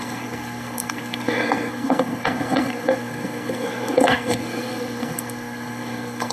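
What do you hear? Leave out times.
Clutch cover and gasket being handled and set onto a Kawasaki KX125 engine case: scattered light clicks and taps.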